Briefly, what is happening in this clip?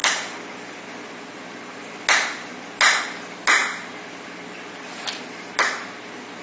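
Peacock mantis shrimp striking a clam shell with its club-like raptorial appendages.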